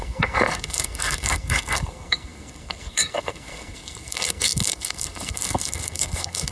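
Stone grinder (sil-batta) in use: the stone muller is scraped and rubbed over the flat stone, crushing hemp seeds into a wet spice paste, in a run of irregular gritty strokes.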